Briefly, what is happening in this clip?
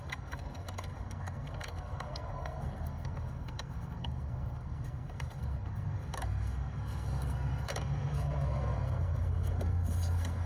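Scattered clicks, clinks and light rattles of hands working among wiring connectors and metal hardware in a car's engine bay, over a low steady hum.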